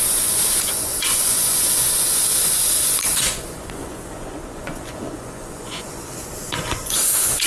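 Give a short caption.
Compressed air from an air compressor hissing into a tubeless tire to seat the bead.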